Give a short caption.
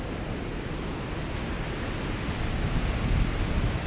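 Steady rushing of a creek and small waterfall in the canyon below.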